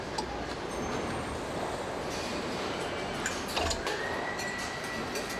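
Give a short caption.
Engine assembly plant ambience: a steady hum and rumble of machinery with scattered sharp metallic clicks and clanks.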